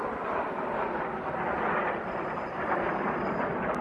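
Loud, steady jet engine noise from a formation of Blue Angels F/A-18 Hornets flying overhead.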